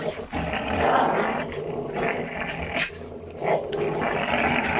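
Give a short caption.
Dogs growling during a rope tug-of-war, an almost unbroken rough growl that swells and fades, with a few short breaks.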